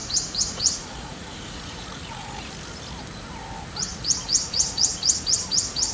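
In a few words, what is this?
animal call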